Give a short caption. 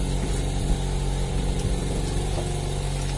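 Engine on a small fishing boat running steadily at an even speed.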